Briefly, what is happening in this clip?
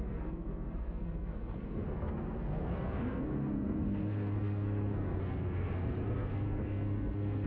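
Sea-Doo jet ski engine running under way, its drone mixed with the rush of water and wind.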